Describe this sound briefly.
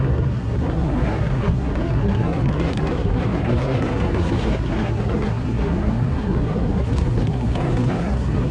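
Steady wind rush on the microphone of a camera riding on a moving motorbike, with vehicle noise beneath.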